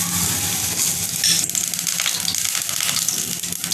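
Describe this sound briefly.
Chopped garlic frying in oil in a nonstick wok: a steady sizzle with scattered clicks and scrapes of a spatula stirring.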